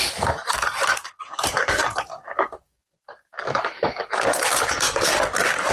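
Handling of a Funko Pop's cardboard box and its clear plastic window insert: the flap is pulled open and the plastic tray slid out, with dense crinkling, crackling and scraping. There is a short pause of about half a second near the middle.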